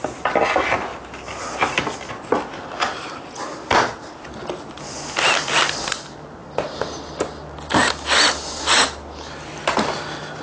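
Wood and hand tools being handled on a workbench: scattered knocks and clatter, with a sharp knock about four seconds in and a few short scrapes later on.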